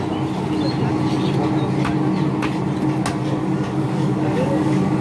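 A butcher's knife knocking three times on a wooden log chopping block while cutting beef, the knocks starting about two seconds in and roughly two-thirds of a second apart, over a steady low hum.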